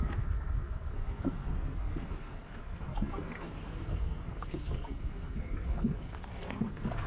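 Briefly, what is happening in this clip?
Fiberglass fishing boat under way, its outboard engine running beneath wind buffeting the microphone, with scattered splashes of water against the hull.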